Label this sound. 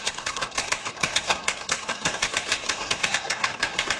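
typewriter clatter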